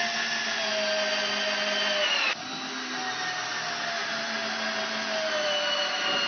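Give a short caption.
Hand-held power drill driving screws overhead into the ceiling through a plywood rack. It runs in several long stretches and one short burst, and its motor whine sinks in pitch through each run as the screw draws in under load.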